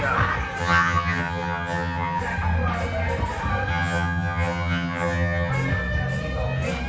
Traditional temple festival parade, Traffic Sound
Zoom H4n+Rode NT4 ( soundmap 20120625-36 )